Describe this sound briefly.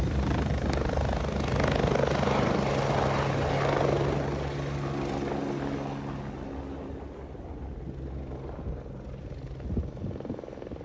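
Helicopter flying close by.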